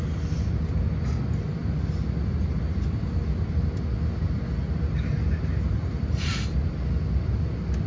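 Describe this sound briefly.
Steady low rumble of engine and airflow noise inside the cabin of an Airbus A350-1000 on descent.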